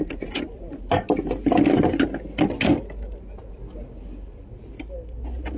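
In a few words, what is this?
knocking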